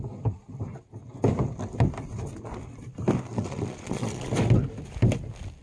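Sneakered footsteps crunching and thudding on pine needles and wood mulch right beside a ground-level microphone, irregular steps with crackling litter between them.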